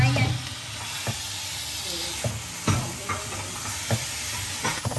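Food sizzling in a hot pan while it is stirred, with a utensil knocking against the pan about half a dozen times.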